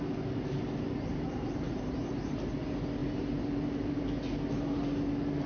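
Steady machine hum holding one constant tone, over an even background din.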